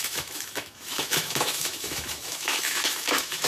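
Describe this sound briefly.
Scissors cutting through clear plastic wrap, the plastic crinkling and crackling irregularly.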